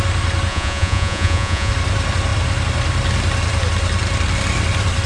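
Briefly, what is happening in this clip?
An off-road vehicle's engine running steadily at low revs, with a faint steady whine.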